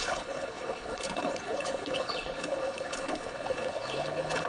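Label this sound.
firewood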